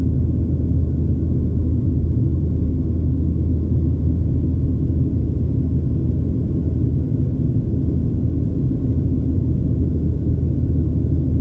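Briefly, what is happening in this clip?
Steady low rumble inside the cabin of a Boeing 737-900 climbing after takeoff: the drone of its CFM56-7B engines and the rush of air over the fuselage, heard through the cabin walls.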